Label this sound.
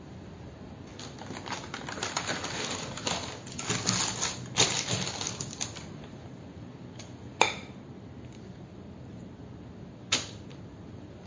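baking paper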